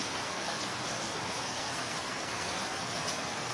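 Heavy rain falling steadily, an even hiss without breaks.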